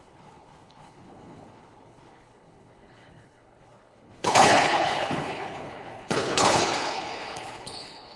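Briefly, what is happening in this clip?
Racquetball rally in an enclosed court: loud cracks of the ball struck by the racquets and slamming off the walls, each ringing with a long echo.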